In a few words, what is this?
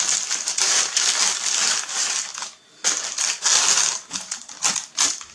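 paper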